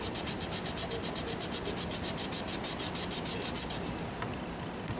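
Wax-based colored pencil rubbed quickly back and forth over sketchbook paper, an even scratchy stroke several times a second, which stops about four seconds in. A few faint clicks follow.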